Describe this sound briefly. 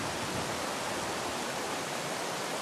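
Small waterfall and a mountain stream running over rock ledges.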